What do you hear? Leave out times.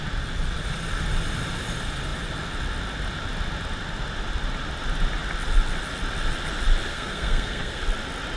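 Ocean surf washing and foaming up a sandy beach, a steady rushing wash, with wind rumbling on the microphone.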